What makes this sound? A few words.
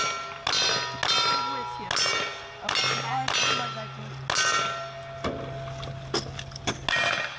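gunshots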